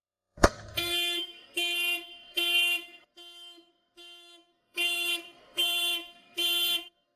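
A sharp thump, then a car horn sounding in a steady series of short honks, a little more than one a second, some loud and some fainter.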